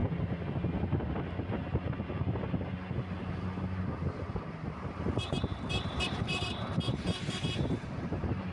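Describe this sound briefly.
Vehicle running along a road, heard from inside: a steady engine hum under wind and road noise.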